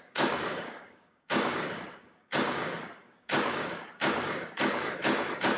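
Glock 21 .45 ACP pistol in an MCK carbine conversion kit fired semi-automatically nine times, each shot ringing out with a long echo in an indoor range. The shots come about one a second at first, then quicken to about two a second near the end.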